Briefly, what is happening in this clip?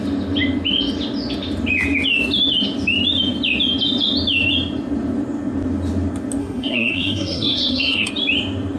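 A bird singing in two long bouts of quick, varied chirping notes, with a steady low hum underneath.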